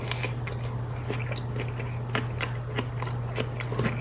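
A man chewing a bite of seasoned mango close to the microphone: soft, irregular small clicks of chewing, over a steady low hum.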